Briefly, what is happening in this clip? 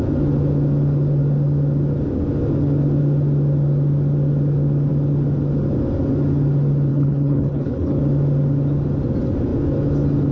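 LET L-410's twin turboprop engines and propellers droning steadily in flight, heard from inside the cockpit.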